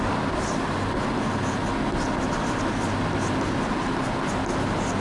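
Handwriting: short, irregular scratchy strokes of a pen or chalk on a writing surface, over a steady low hiss.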